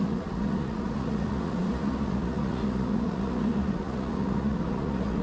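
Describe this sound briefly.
Gornergrat Bahn electric rack-railway train running downhill, heard from inside the passenger car: a steady rumble of running gear with a constant hum.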